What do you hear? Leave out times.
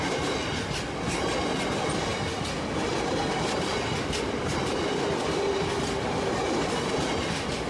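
A freight train of tank wagons rolling past close by.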